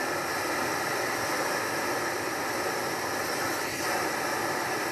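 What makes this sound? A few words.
blowtorch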